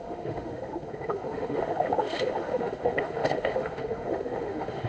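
Underwater sound picked up through a camera's waterproof housing: a continuous muffled bubbling and crackling. Brief brighter hisses come about two seconds in and again about three and a half seconds in.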